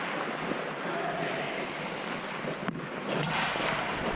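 Ice hockey skates scraping across the rink ice, with a few sharp clacks, the loudest about three seconds in.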